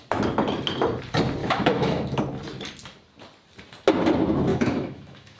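Chunks of broken concrete being tossed into a pickup truck bed, clattering onto the pile of rubble several times, the loudest a little past three and a half seconds in.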